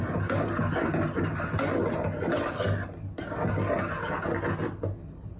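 Metal spoon stirring a thick curry mixture in a pot, scraping against the pot with wet squelches and a few sharp clinks of spoon on metal. The stirring stops near the end.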